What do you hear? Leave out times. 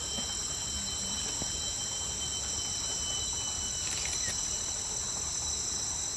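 Tropical rainforest insect chorus: several insects buzzing steadily at high pitch.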